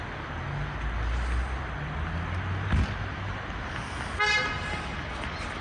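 Outdoor city ambience with a low rumble of traffic that swells and fades. A single sharp thump comes about halfway through, and a short car horn toot sounds about four seconds in.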